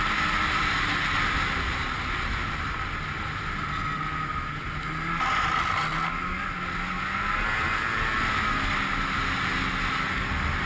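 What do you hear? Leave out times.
Polaris snowmobile's two-stroke engine running at speed over a steady rush of wind.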